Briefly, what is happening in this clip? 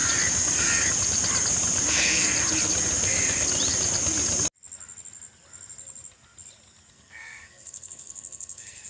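Village field ambience: insects shrilling steadily at a high pitch, with birds calling in short runs of repeated notes.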